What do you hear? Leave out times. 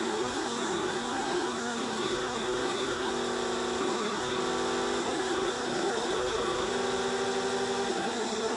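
Mini quadcopter's four electric motors and propellers whining steadily in flight, heard through the onboard camera.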